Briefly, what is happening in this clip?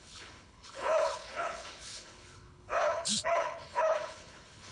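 A dog barking in three short groups of two or three barks.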